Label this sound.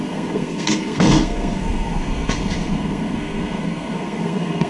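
door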